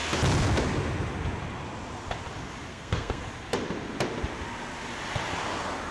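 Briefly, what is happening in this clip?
Aerial firework shells bursting.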